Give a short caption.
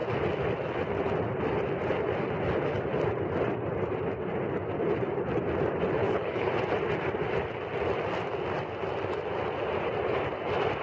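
Brisbane CityCat catamaran ferry under way.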